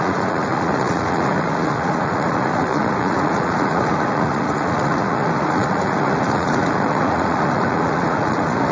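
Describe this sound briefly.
Steady engine and road noise heard inside the cabin of a small transit bus driving along a highway.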